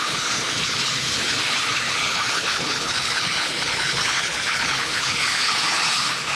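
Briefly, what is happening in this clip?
Shop vacuum running steadily, its crevice nozzle sucking up dust and debris from a steel lift deck, the sound shifting as the nozzle moves.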